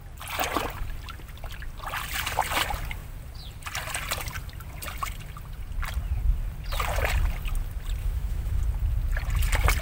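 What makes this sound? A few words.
mud splashing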